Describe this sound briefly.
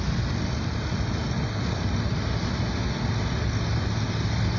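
1938 Graham Sharknose six-cylinder engine pulling steadily at highway cruising speed, heard from inside the car. A low steady engine hum sits under loud, even wind and tyre noise.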